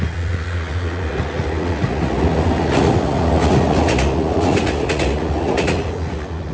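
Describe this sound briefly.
KiHa 47-based 'Ametsuchi' diesel railcar running over a steel girder bridge: a steady low engine drone and rumble.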